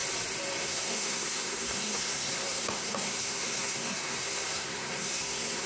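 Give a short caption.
Chopped bacon sizzling steadily in a hot frying pan, stirred with a wooden spoon that knocks lightly against the pan a few times.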